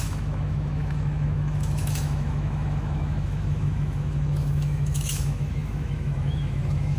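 Steady low hum of vehicle engines in city street traffic, with a few short high hisses.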